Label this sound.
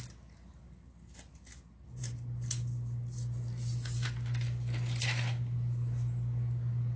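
phone handling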